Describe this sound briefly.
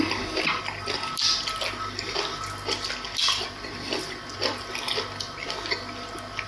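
Wet chewing and mouth smacks of a person eating semo fufu with spinach soup by hand.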